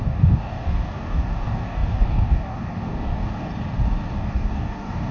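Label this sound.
tractor engine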